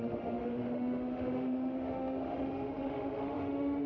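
London Underground 1967 Stock train heard from inside the carriage, its traction motors whining with a steadily rising pitch as it accelerates, over the continuous rumble and hiss of the train running on the track.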